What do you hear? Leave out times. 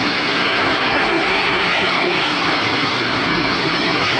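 Pack of short-track race trucks running at racing speed, a loud, steady mass of engine noise.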